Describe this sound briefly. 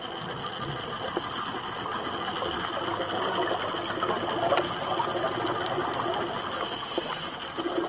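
Underwater sound heard through an action camera's waterproof housing: a steady, muffled wash of water noise with scattered faint clicks.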